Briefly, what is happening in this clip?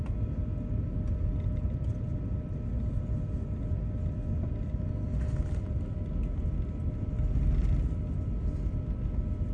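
Airliner cabin noise while taxiing after landing: a steady low rumble of the engines at idle with a few faint steady tones, broken by a few brief knocks.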